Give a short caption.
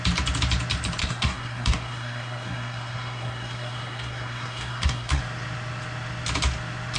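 Typing on a computer keyboard: runs of quick keystrokes broken by short pauses, over a steady low hum.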